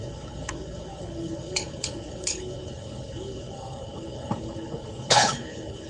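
Scattered sharp clinks of a metal spoon and frying pan on a gas stove as oil goes into the hot pan. Two louder knocks come near the end.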